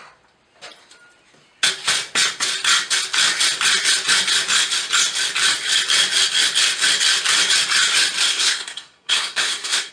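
Hand-held steel wire brush scrubbed fast back and forth over the rolled-out rim of a steel pipe cupping tool, about five scraping strokes a second, cleaning up the forged metal. It starts about one and a half seconds in and pauses briefly near the end.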